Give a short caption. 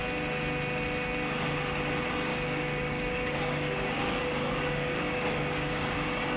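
Coldbox core shooter machine running.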